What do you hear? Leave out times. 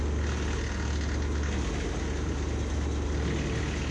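Tractor-driven BECO 4-inch PTO wood chipper running steadily with a deep hum.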